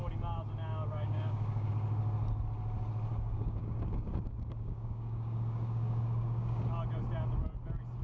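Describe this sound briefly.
V8 engine of a 1964 Pontiac GTO convertible running under way, heard from the open cabin.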